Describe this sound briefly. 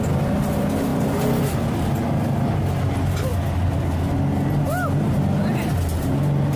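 VW Baja Bug's air-cooled flat-four engine running under load, heard from inside the cabin, its note rising and falling with the throttle. Short rattles and knocks come through as the car goes over the rough dirt trail.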